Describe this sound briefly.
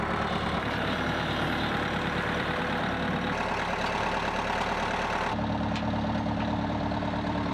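Kubota compact tractor's diesel engine running steadily, its note shifting a few times while it pulls on a chain wrapped around a tree stump that does not budge.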